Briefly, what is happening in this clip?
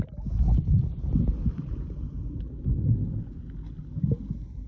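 Water heard through a phone's microphone dipped under the surface.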